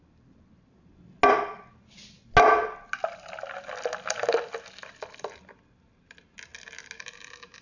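Two sharp knocks about a second apart, then custard mixture poured from a glass bowl into a stainless steel saucepan of milk and cream: a thick liquid pouring and splashing, tailing off to a faint trickle.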